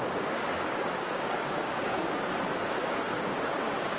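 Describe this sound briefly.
River rapids: fast white water rushing over and around boulders, a steady, unbroken rush of water.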